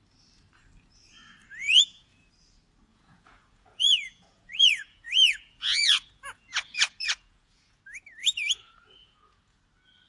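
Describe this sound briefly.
Rose-ringed (Indian ringneck) parakeet giving loud, sharp screeching calls, each a short rise and fall in pitch: a few single calls.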